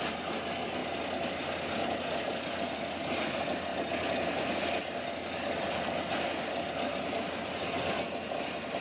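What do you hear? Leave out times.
Borewell drilling rig running steadily, its engine and air blast driving rock dust and cuttings up out of the borehole.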